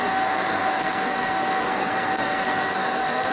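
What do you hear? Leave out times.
Butter and pancake batter sizzling in a frying pan: a steady hiss under a constant faint whine, with a few light clicks of utensils against the pan.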